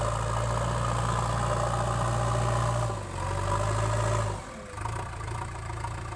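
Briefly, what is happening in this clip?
JCB 3DX backhoe loader's diesel engine running steadily as the front bucket lifts a load of soil.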